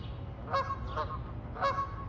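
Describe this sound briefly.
Canada geese honking.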